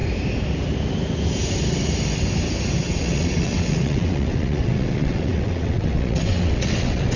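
Steady low outdoor rumble, with a high hiss for a couple of seconds near the start and three short clicks near the end.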